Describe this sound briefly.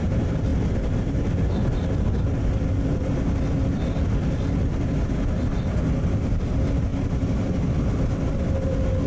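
Freight train locomotive running at speed, heard from the cab: a steady rumble of wheels on track under a constant hum from the locomotive.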